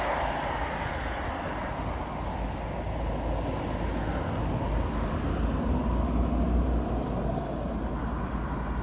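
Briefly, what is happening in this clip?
Road traffic on a dual-carriageway ring road: steady tyre and engine noise.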